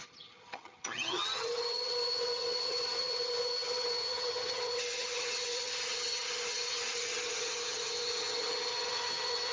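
Bissell PowerForce upright vacuum cleaner switched on about half a second in, after a few light knocks: the motor's whine rises quickly to a steady pitch and it runs on evenly with a rushing hiss of air.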